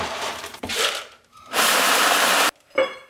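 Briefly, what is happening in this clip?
Kitchen food-preparation sounds: brief rustling.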